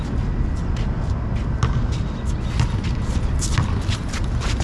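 A basketball being dribbled on an outdoor asphalt court, bouncing about once a second over a steady low rumble.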